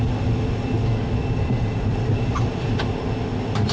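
Steady low hum of a parked airliner's cabin ventilation and onboard power systems, heard inside the cabin with the door open. A few light clicks and knocks sound about two-thirds of the way in and twice near the end.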